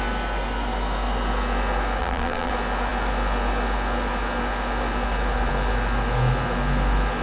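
BGA rework station running its reflow heating cycle, its top and bottom hot-air heaters and fans giving a steady blowing hiss over a low mains hum.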